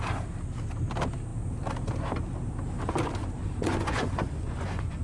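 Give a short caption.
Carpeted trunk floor cover being lifted and handled over the spare tyre.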